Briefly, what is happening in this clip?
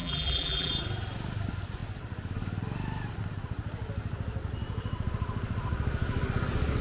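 Street traffic on a rain-wet road.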